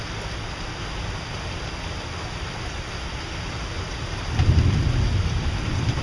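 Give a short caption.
Steady rain falling.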